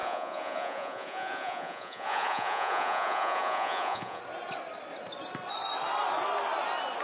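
Basketball game sound in a gym: the ball bouncing and shoes squeaking on the hardwood court over crowd noise and voices. The crowd grows louder about two seconds in and again near the end.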